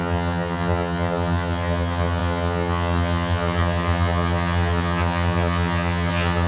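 A steady mechanical rumble, like an engine running, with a faint steady hum on top.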